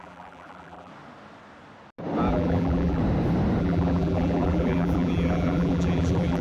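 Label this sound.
subway train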